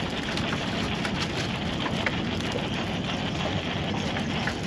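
Steady wash of sea water around a small boat, with faint scattered ticks and clicks.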